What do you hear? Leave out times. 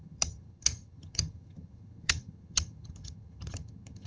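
Toy packaging being opened and handled by hand. Scattered light clicks and taps.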